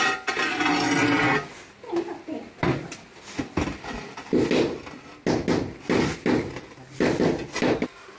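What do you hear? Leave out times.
Ceramic floor tiles being laid on a mortar bed: a string of hard clinks and knocks as tiles are set down and tapped into place.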